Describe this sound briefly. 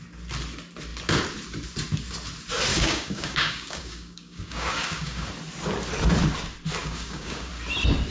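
Large cardboard shipping box being opened and handled: cardboard flaps scraping and rustling, with several sharp knocks and thumps as the box is tipped and set upright on a wooden floor.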